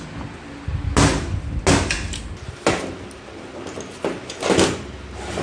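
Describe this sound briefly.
Handling noise from an electric jigsaw being taken apart with hex keys: several separate metal knocks and clinks of the tool's housing and the keys against the bench.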